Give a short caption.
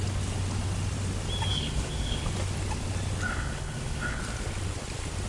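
A few short, high bird chirps over a steady low hum.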